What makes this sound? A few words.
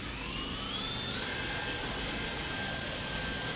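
toy helicopter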